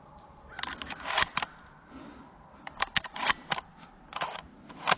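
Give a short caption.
Scattered bursts of rustling and sharp clicks close to the microphone, about eight clusters spread irregularly: a hunter's small movements while he stands with his shotgun, clothing and gear brushing and knocking near the camera.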